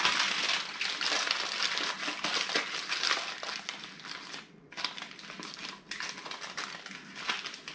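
Aluminium foil crinkling as it is folded and crimped by hand into a sealed boat around a trout, with a short pause about halfway through.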